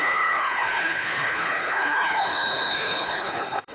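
Sideline spectators shouting and cheering, many voices overlapping with long drawn-out yells, and a shrill whistle, likely the referee's, held for about a second past the middle. The sound drops out for an instant just before the end.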